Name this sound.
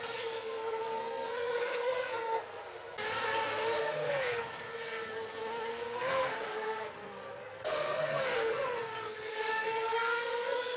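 race car engine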